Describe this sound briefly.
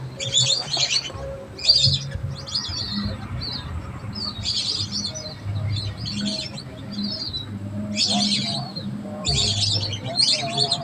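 Lesser whistling ducks (belibis) calling: many short, high whistled chirps repeating in quick clusters, faint.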